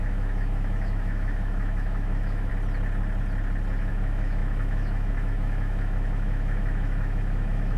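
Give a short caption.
An engine idling, a steady low drone with a constant pitch. Faint short high chirps fall in pitch now and then above it.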